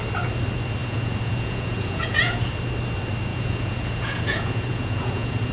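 Domestic cat meowing three times in short calls, the loudest in the middle, typical of cats begging while a can of tuna is opened.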